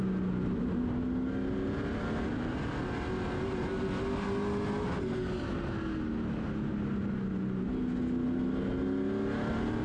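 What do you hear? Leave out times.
Race truck engine heard from inside the cab, revving high down the straightaways and dropping in pitch as the driver lifts for each turn.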